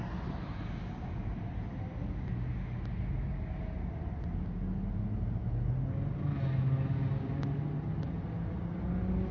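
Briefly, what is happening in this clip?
Road traffic: a steady low engine rumble with vehicles passing.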